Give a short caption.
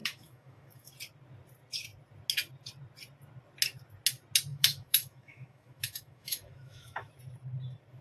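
Irregular light clinks and taps of a spoon against a ceramic bowl while minced fish paste is scooped out, over a low steady hum.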